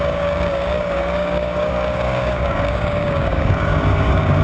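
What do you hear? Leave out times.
Sprint car's V8 engine at racing speed, heard from on board: a loud, unbroken drone whose pitch rises and falls slightly as the throttle is worked through the turns.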